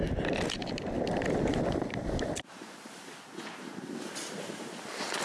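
A cracked sled sliding fast down a snowy slope: a loud rushing scrape of snow, with wind buffeting the microphone, that cuts off abruptly about halfway through. It stays quieter after that, and a second rush of scraping noise starts near the end.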